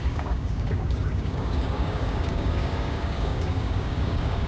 沙港遊樂碼頭, Huxi Township - In the dock
In the dock, Waves and tides, Construction noise
Zoom H2n MS+XY